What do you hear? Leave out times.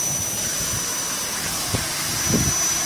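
Small insecticide fogging machine running with a steady blower hiss and a thin high whine.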